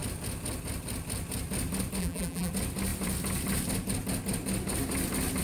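Bolinder-Munktell Victor 230 tractor's engine idling steadily with an even pulsing beat.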